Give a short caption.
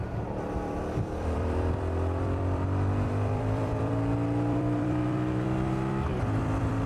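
Yamaha XSR700's 689 cc parallel-twin engine and exhaust under way, heard from a mic in the rider's back pocket. The revs climb and fall back several times as the bike accelerates and shifts gears.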